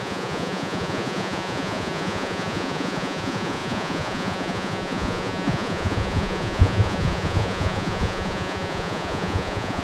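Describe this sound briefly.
Steady outdoor background hiss of wind and rustling leaves.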